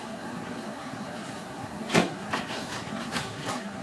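35mm slide projector changing slides: a loud clunk about two seconds in, then a quick run of lighter clicks as the slide mechanism cycles, over the projector's steady fan hum.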